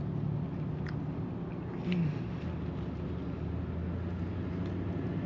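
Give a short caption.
A vehicle engine running with a steady low hum, with a few faint clicks.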